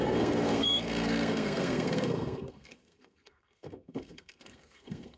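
Jawa 50 type 21 Sport moped's small two-stroke single-cylinder engine revving, its pitch falling away from about a second in until it stops about two and a half seconds in. Faint scattered ticks follow.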